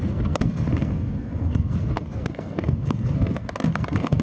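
Aerial firework shells bursting in quick, irregular succession: sharp bangs over a continuous low rumble of booms, with a rapid run of cracks about three and a half seconds in.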